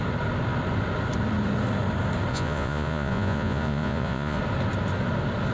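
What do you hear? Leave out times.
Steady hum inside a car's cabin with the engine running while the car is driven slowly.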